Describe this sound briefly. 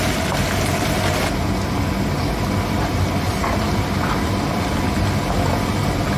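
Garlic, ginger and green chillies frying in plenty of hot oil: a steady sizzle of bubbling oil while a wooden spoon stirs, with a low steady hum underneath. The aromatics are being fried until they brown.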